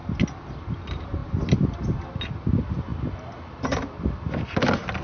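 Light metallic clinks and rattles of a hand tool and small metal engine parts being handled over an open cylinder head, with two louder handling scrapes about three and a half and four and a half seconds in.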